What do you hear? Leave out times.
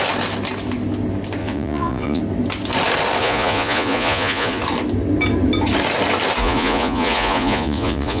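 Dry croutons being shaken out of a plastic packet onto a salad, rattling and crinkling in three spells.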